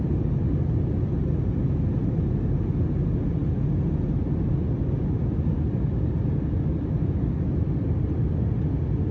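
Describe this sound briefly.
Airbus A321-200 cabin noise: a loud, steady low roar of the engines and rushing air, with a faint steady hum.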